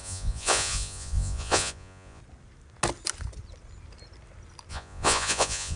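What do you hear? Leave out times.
Axe chopping and breaking dry dead tree stumps and roots: a handful of sharp, separate woody knocks at uneven intervals.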